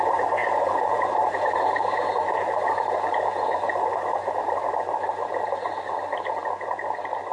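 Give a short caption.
Steady bubbling water noise from a fish tank.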